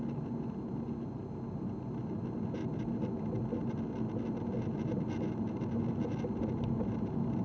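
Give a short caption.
A diesel car running steadily, a constant engine hum mixed with even road and driving noise.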